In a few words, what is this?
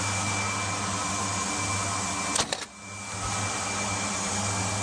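machine hum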